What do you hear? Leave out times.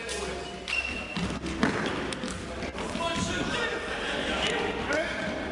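Futsal game in a sports hall: players' voices calling across the court, with the ball being kicked and bouncing on the wooden floor, all echoing in the large hall.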